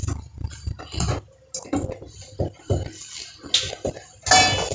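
Kitchen utensils and dishes clinking and knocking while porridge is served, with a louder ringing clink about four and a half seconds in.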